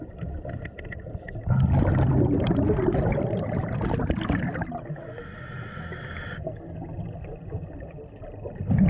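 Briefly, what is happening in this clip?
A diver breathing underwater.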